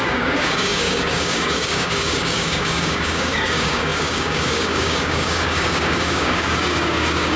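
Hand-worked rubbing strokes on wood, about three a second, starting about half a second in: sanding or brushing of a wooden surface.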